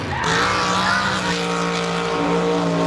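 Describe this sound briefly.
Mud bog trucks' engines revving hard through a mud pit, the pitch climbing and falling again and again as the throttle is worked.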